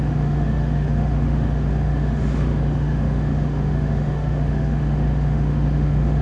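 Steady mechanical hum of kitchen equipment: a low drone with a couple of faint, steady whining tones above it.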